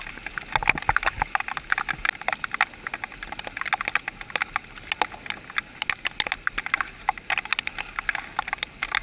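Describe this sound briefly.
Water drops tapping on the camera housing and the sit-on-top kayak's plastic deck in a dense, irregular patter of small clicks, over the swish and splash of paddle strokes.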